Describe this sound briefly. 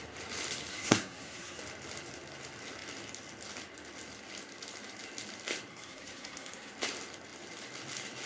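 Plastic courier mailer and clear plastic garment wrappers crinkling and rustling as they are handled, opened and unpacked, with scattered sharp clicks.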